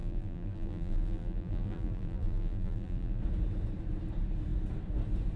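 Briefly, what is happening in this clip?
Interior sound of the KiHa 40-820 diesel railcar under way: the steady drone of its original, non-direct-injection DMF15HSA diesel engine, still in torque-converter drive rather than direct drive, with faint clicks from the rail joints.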